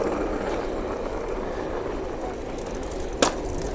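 An electric bicycle riding along a paved road: steady rolling and wind noise, with one sharp click about three and a half seconds in.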